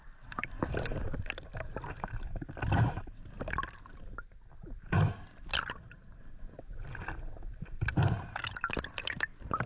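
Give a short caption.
Water sloshing and gurgling, broken by many irregular clicks and knocks.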